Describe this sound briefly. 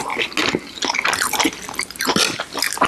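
Close-miked eating sounds.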